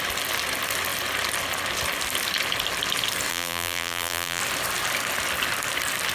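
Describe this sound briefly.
Batter-coated cauliflower florets deep-frying in hot oil in a steel pan: a steady sizzle full of small crackles and pops.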